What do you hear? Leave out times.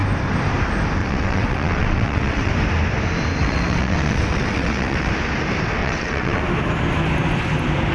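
Loud, steady city road traffic with diesel tractor-trailer fuel tankers driving past: engine rumble and tyre noise.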